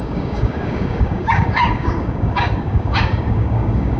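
A dog barking four times in quick succession, starting about one and a half seconds in, over a steady low rumble.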